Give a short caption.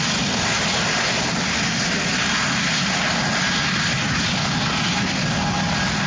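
Airbus A220-300's Pratt & Whitney PW1500G geared turbofan engines running at high thrust on the takeoff roll.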